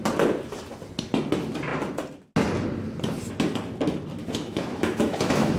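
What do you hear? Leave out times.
Hollow plastic ball-pit balls clattering: many light, irregular knocks and taps as they drop and bounce.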